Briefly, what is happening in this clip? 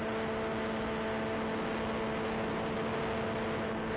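Brushless electric motor and propeller of a Bixler 3 RC plane running at steady throttle in flight: a loud, even hum at one constant pitch, over a hiss of rushing air.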